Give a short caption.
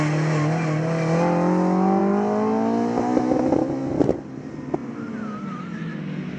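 Race-prepared Mazda MX-5 roadsters driven hard on a hillclimb, their engines revving up and dropping in pitch with each gear change and bend.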